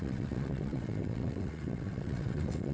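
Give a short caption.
Motorcycle riding along, heard from the rider's seat as a steady low rumble of engine and passing air.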